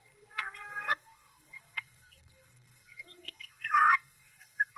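Helmeted guineafowl calling: a harsh chattering call about half a second in, a louder harsh call about four seconds in, and two short sharp calls near the end.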